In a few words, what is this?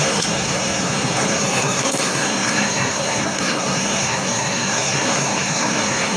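background noise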